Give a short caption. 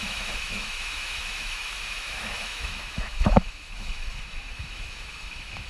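Water rushing through an enclosed water slide tube as a rider slides feet-first down it, a steady hiss and rumble.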